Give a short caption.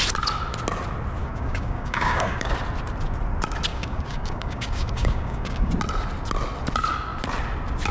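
Pickleball rally.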